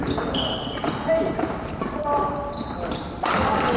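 Indoor badminton hall sounds: voices in the hall, short high squeaks, and a sharp loud knock about three and a half seconds in.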